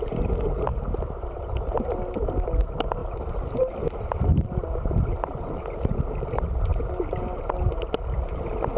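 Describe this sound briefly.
Muffled underwater water noise, a steady, shifting gurgling and sloshing heard through a camera's sealed underwater housing just below the surface.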